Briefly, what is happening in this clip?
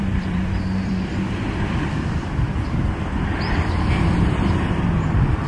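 Steady low rumble of distant motor traffic.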